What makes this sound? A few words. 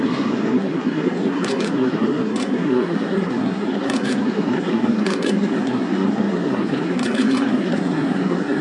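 camera shutter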